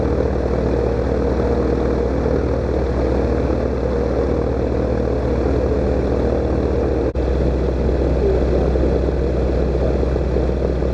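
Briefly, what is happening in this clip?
Microlight trike's engine and pusher propeller running at a steady, unchanging pitch, heard close up from a camera mounted on the aircraft.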